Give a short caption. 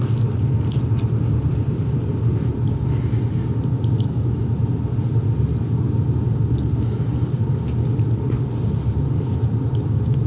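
Stainless steel utensils clinking now and then: a ladle against the steel pot and plate.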